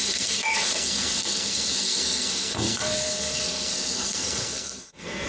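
Dried red chillies frying in hot refined oil in a steel kadhai: a steady sizzling hiss with a few sharp clicks. The sizzle drops out briefly about five seconds in.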